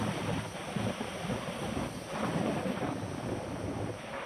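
Wind buffeting the microphone of a camera riding on a moving bicycle: a steady rushing noise with uneven low rumbling gusts.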